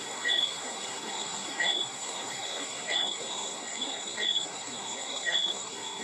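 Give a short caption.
Johnstone's whistling frog calling.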